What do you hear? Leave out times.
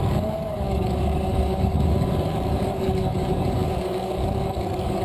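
DJI Phantom quadcopter's motors and propellers whining steadily, recorded by the camera on the drone, over a low rumble of wind on the microphone.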